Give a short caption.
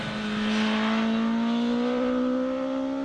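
BMW S1000RR's inline-four engine revving hard, its pitch repeatedly climbing under acceleration and dropping as the throttle closes and gears change.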